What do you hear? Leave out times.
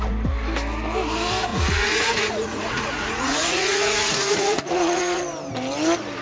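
Drift car's turbocharged 3.2-litre stroked RB30DET straight-six in a Nissan S14 Silvia, revving up and down again and again while the rear tyres squeal and skid through smoky slides.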